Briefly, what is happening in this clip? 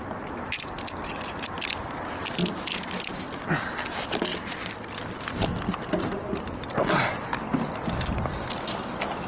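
Irregular metallic clicks and clinks of climbing hardware being handled: a Vento rope descender being opened and a rope worked through it, with carabiners knocking against the metal.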